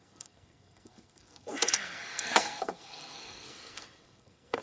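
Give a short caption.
Pliers and gloved hands working rubber coolant hoses loose on a throttle body's fittings: two long stretches of rubbing and scraping.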